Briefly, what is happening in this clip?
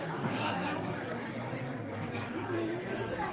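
Several people talking at once: a steady hubbub of overlapping voices.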